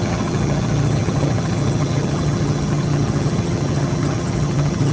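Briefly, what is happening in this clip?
A motorboat's engine running steadily, a constant low drone that holds at one pitch and level throughout.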